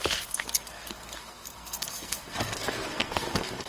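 Scattered light knocks and rustling of someone climbing into a car seat, with one sharp click or knock just before the end.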